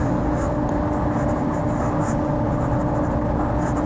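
Palomino Blackwing graphite pencil scratching on sketchbook paper in a run of short drawing strokes, over a steady low hum.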